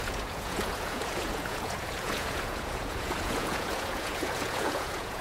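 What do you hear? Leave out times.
Small, gentle waves lapping on a sandy shore.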